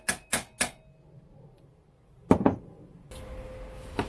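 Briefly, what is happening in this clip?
A mallet tapping the rear axle end of a Yamaha TDM 850 motorcycle.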